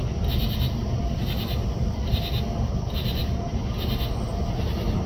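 Approaching loaded coal train's GE diesel locomotives working hard in notch 8 up the grade: a steady deep rumble. Regular high-pitched pulses sound a little less than once a second.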